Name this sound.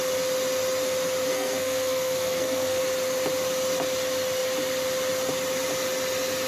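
vacuum cleaner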